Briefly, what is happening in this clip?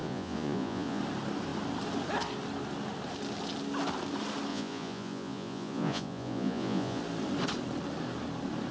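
Storm surf and spray rushing steadily under a low, steady drone, with a dozen or so sharp hits and splashes scattered through it.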